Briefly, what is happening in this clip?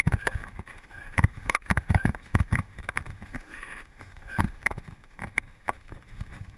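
Mountain bike rattling over a rough dirt singletrack: rapid sharp clicks and knocks from the frame, chain and bars over bumps, with the low rumble of the tyres on dirt.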